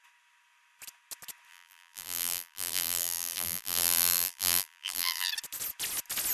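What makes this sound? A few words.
cordless drill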